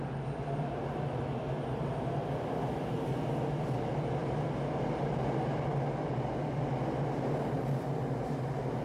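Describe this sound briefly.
Tokyo Metro 08 series electric train pulling out of an underground station and running past the platform.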